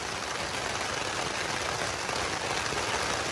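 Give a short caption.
Steady rain falling on a Zpacks Duplex ultralight tent, heard from inside the tent: an even hiss of many drops with no pause.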